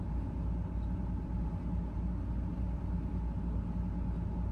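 Boat engine running steadily, a constant low hum with a few steady tones above it.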